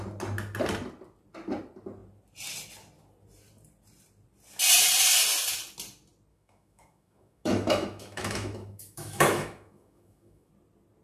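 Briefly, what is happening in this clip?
An aluminium kadai clatters and knocks as it is handled on the stove.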